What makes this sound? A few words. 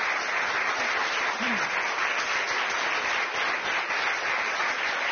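applause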